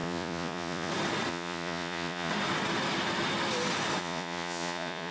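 Steady road and engine noise of a moving car, heard from inside its cabin, with a brief click near the end.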